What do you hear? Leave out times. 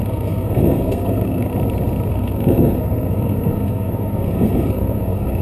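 Inside a diesel express railcar running along the line: a steady rumble of wheels and running gear.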